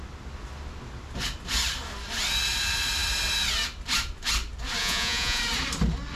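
Cordless drill driving screws into a plywood wall: a few short trigger blips, then two longer runs of motor whine, the pitch sagging as each screw bites. A thump near the end.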